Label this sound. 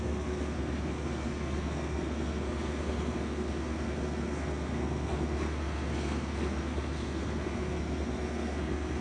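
car baler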